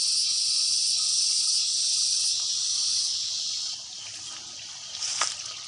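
Insects chirring in a steady, high-pitched chorus that drops away about four seconds in.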